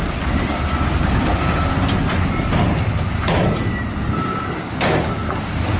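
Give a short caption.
Diesel wheel loaders and dump trucks working heavy, as rock and dirt tip from a raised dump-truck bed and a loader blade pushes the piles, with a few sharp knocks.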